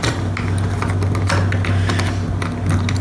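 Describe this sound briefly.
Phillips screwdriver turning a small screw into the plastic cap of a pencil sharpener's cutter head: scattered light clicks and taps of the driver and plastic parts.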